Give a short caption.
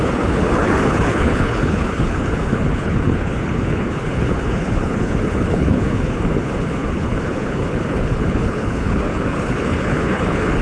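Atlantic surf breaking and washing up a sandy beach at spring-tide high water, a steady rush that swells now and then as waves wash in, with wind buffeting the microphone.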